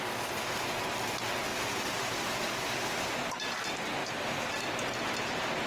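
Steady sizzling hiss from a commercial chargrill with chicken cooking on it, with a few light clinks of metal tongs and plates about three seconds in.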